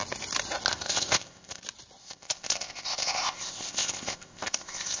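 Shiny gift-wrapping paper being torn open and crinkled by hand, in a series of irregular rustling bursts.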